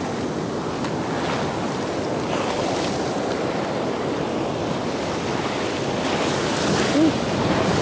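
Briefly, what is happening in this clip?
Ocean surf breaking and washing in the shallows, with wind on the microphone.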